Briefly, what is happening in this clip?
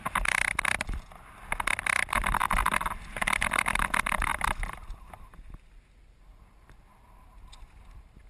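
Mountain bike rolling fast down a gravel flow trail.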